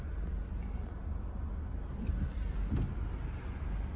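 Steady low rumble in a car's cabin, with a couple of short thumps about two and three seconds in.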